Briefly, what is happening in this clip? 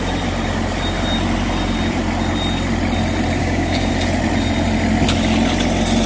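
Kubota 2-ton mini excavator's diesel engine running steadily while the machine travels, with a repeating high beep from a travel alarm throughout.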